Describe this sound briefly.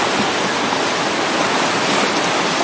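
Steady rush of whitewater pouring through a river rapid, an even, unbroken roar of moving water.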